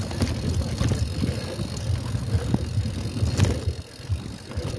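A mountain bike running over rough trail, with a low rumble and scattered clicks and rattling knocks from the bike. One sharper knock comes about three and a half seconds in.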